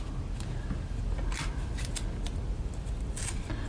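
Small handling sounds as copper wire and sticky tape are worked around a cardboard tube: a few short, crisp clicks and crinkles, the loudest about one and a half seconds in, with others around two and three and a half seconds.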